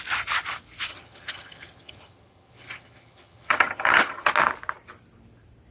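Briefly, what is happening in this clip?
Gloved hands rubbing and shuffling a handful of chalky heart-shaped mothballs, making short gritty scraping bursts.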